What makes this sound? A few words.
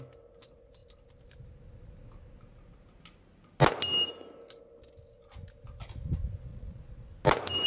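pistol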